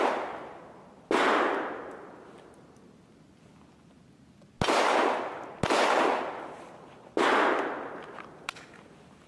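Five 9mm shots from a Glock pistol: two about a second and a half apart, then after a pause three more in quicker succession. Each shot echoes and fades over a second or so, and a lighter sharp click comes near the end.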